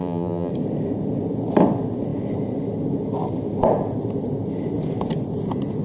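Two sharp knocks about two seconds apart, the second louder, over a steady low background hum, with a few faint clicks after them.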